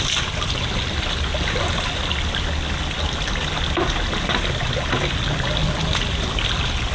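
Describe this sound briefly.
Water gushing steadily from a pipe outlet and splashing into a pond, running through a mesh hand net as a catch of small shrimp and fish is rinsed under it. A few sharp knocks stand out.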